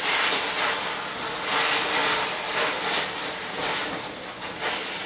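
Mustard cabbage being stirred in a steel wok with a spatula: a steady sizzle with a scrape and rustle of the leaves at each stroke, about one stroke a second.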